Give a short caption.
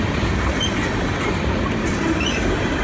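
Loaded freight train of tank cars and covered hoppers rolling past close by.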